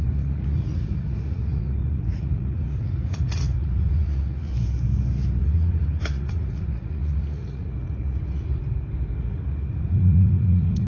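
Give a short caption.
Low steady background rumble and hum, with a faint steady high whine and a few light clicks.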